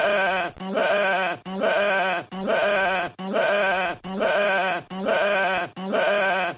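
Sheep bleating over and over: the same quavering "baa" repeats at an even pace, a little faster than one a second, with short gaps between.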